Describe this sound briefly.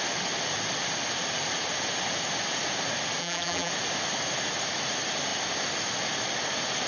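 Wide, low creek waterfall spilling over rock ledges into a pool: a steady, unbroken rush of falling water.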